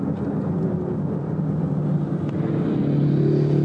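Steady road and car noise, then a cruiser motorcycle's engine note growing louder about three seconds in as the bike pulls alongside the car to overtake it.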